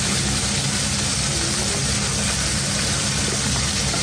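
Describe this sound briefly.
Small whole fish deep-frying in a pan of hot oil: a steady sizzle, with a steady low hum beneath it.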